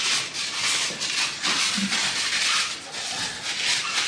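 Paper napkin crinkling and rustling in a pair of hands as they are wiped, in short irregular rustles.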